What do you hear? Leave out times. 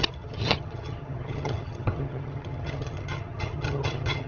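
Old, glued-in chair cane being picked and torn out of the spline groove of a wooden seat frame by hand. Dry strands crackle and snap at irregular moments, with scrapes of a small metal tool, over a steady low hum.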